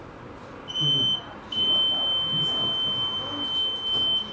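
Tram door warning signal: a short high beep about a second in, then one long steady high beep of nearly three seconds, sounding as the doors are about to close at a stop.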